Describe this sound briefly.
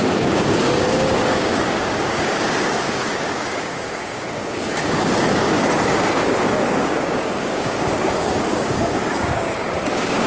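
Small waves breaking at the shoreline and washing up over wet sand.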